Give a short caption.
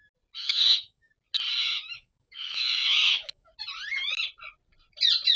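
Indian ringneck parakeets calling while mating: a few short calls.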